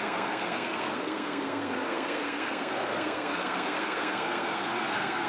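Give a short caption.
A pack of dirt-track race cars running laps together, their engines blending into a steady, loud drone that wavers slightly in pitch.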